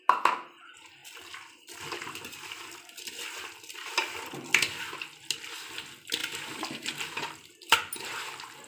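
A hand squishing and kneading marinated mutton pieces in a steel pot: irregular wet squelching, with a sharp click now and then.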